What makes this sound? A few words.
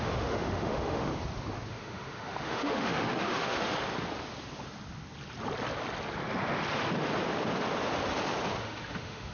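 ocean waves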